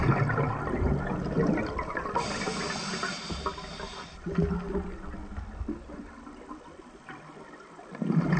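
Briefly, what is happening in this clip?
Scuba diver breathing through a regulator underwater.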